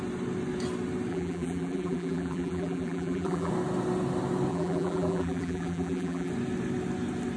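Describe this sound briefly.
Pot of instant ramen boiling on a stovetop, the water bubbling steadily over a low steady hum.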